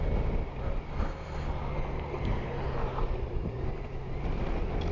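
Wind rushing over the microphone on a moving motorcycle, over the low, steady hum of a Honda Gold Wing's flat-six engine cruising.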